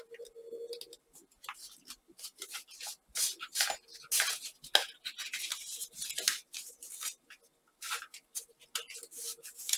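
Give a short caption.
Origami paper being folded and creased by hand: irregular crinkling and rustling with frequent sharp crackles as the stiff, layered paper is pinched and shaped.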